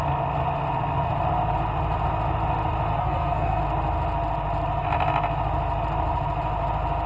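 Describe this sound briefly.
Mallock Mk8B racing car's engine running hard under race conditions.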